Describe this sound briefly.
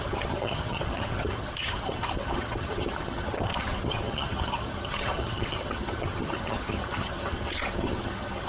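Close-miked chewing of sausage and rice cake from a sotteok skewer: continuous wet mouth clicks, with a few louder sharp smacks scattered through.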